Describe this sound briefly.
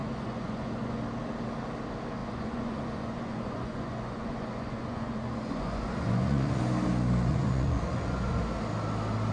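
Class 170 Turbostar diesel multiple unit's underfloor diesel engines idling.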